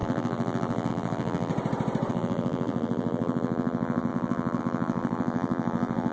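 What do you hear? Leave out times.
Briggs & Stratton I/C engine of a Huskee riding lawnmower running steadily with an even, regular beat, its carburettor freshly cleaned and the engine running smoothly.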